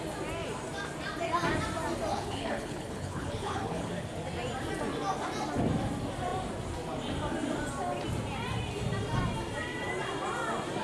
Calabuso North, Tagaytay, Cavite, Filippinerna - Tagaytay People´s Park in the Sky #2
Tourists, swallows and market vendors at the unfinished mansion (palace in the Sky) from the Marcos period in the eighties, now a tourist attraction with widespread views from the top of the inactive stratovulcano Mount Sungay (or Mount Gonzales). Recorded in the stairway between 1st floor and ground floor. WLD 2016